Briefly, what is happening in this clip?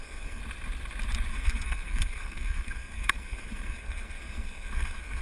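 Wind buffeting the microphone with a steady low rumble, over tyres rolling on a loose gravel track, with scattered sharp clicks of stones.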